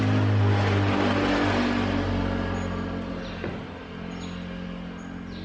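A motor vehicle's engine, steady and pitched, growing louder to a peak about half a second in and then fading away over the next few seconds. Water sloshes in a plastic basin as a whetstone is rinsed by hand.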